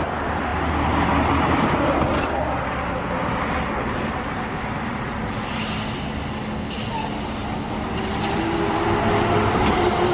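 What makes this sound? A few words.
street traffic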